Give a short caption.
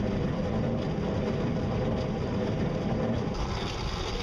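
Water rushing and splashing along the hull of a small solar/pedal-powered trimaran underway, over a steady low rumble.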